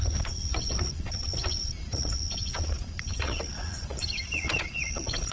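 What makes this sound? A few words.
insect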